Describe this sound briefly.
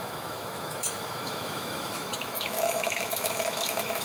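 Liquid splashing and dripping, with scattered small clicks and knocks.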